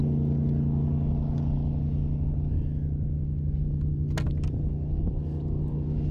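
A boat motor running steadily with an even low hum, and two short knocks about four and a half seconds in.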